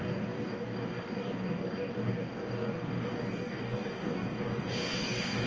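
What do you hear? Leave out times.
Moscow Metro train pulling out of the station.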